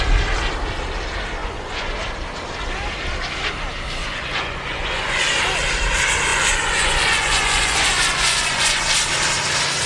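Radio-controlled model jet flying past with a steady jet whine, which swells louder about halfway through as the model comes closer.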